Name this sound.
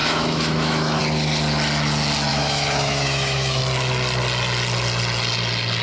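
propeller aircraft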